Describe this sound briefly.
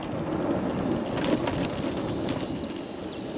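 Wind rushing over the microphone and tyre-on-road noise while riding an electric custom scooter, whose motor is nearly silent.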